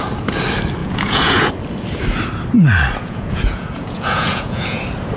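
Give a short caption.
A rock climber breathing hard while jamming up a granite crack, with several short grunts that drop in pitch.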